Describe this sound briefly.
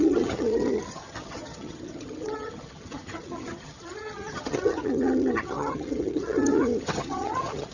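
A flock of domestic pigeons cooing: low, throaty calls repeating and overlapping one another.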